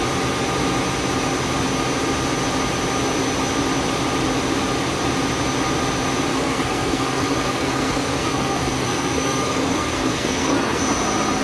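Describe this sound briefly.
Amera Seiki TC-2L CNC lathe running under power: a steady machine hum with a constant whine.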